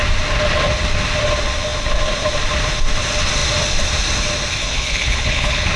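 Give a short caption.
Strong wind buffeting an action camera's microphone: a constant rumbling rush that swells in gusts, with a faint steady hum underneath.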